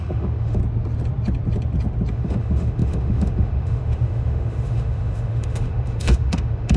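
Small metal clicks and rattles of seat-belt anchor hardware being fitted to its mounting bolt on the pillar, over a steady low hum. Two sharp knocks near the end, about half a second apart.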